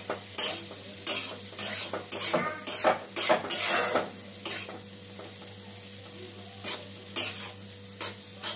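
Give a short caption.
A metal spoon scraping the inside of a small wok as it stirs dry moong dal kachori stuffing over a low gas flame, in runs of quick strokes broken by short pauses. A steady low hum runs underneath.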